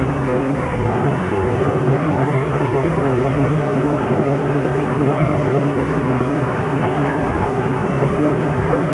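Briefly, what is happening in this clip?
Steady car noise heard from inside the cabin: the engine and the tyres running on a hail-covered road.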